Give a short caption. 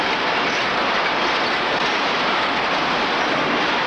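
Machinery of an automated newspaper plant running: a loud, steady mechanical noise from conveyors and bundling machines, with faint steady tones. It changes abruptly in character several times.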